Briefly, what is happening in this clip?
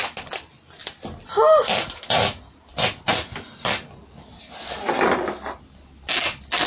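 Duct tape being ripped off the roll in repeated short strips and pressed onto a football.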